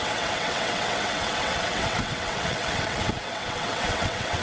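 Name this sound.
vacuum cleaner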